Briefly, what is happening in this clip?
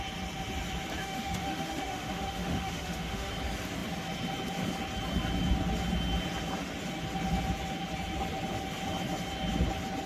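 Heavy diesel machinery running steadily.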